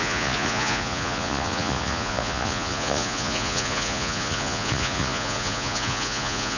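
Steady rain falling, an even hiss with faint scattered drops ticking.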